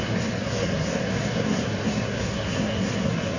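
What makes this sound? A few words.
jet airliner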